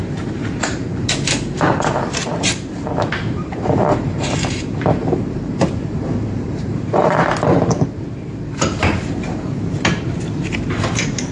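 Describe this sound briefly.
Metal parts of an autoclave clinking, tapping and knocking as a cylindrical metal vessel with pipe fittings is handled and fitted into the machine.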